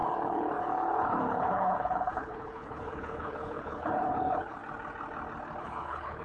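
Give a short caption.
TCM forklift's engine running steadily under load while handling a stack of steel plates.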